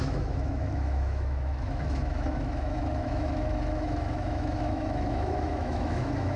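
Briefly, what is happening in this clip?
Perkins diesel engine of a Massey Ferguson MF50E backhoe running steadily as the machine works its way along a gravel driveway, heard from the operator's seat.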